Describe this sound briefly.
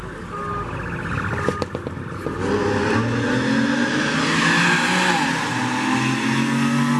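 Camaro and Challenger engines accelerating hard.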